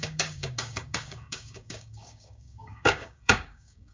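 Tarot cards being shuffled and handled: a quick run of light card clicks that thins out after about two seconds, then two sharp snaps half a second apart near the end.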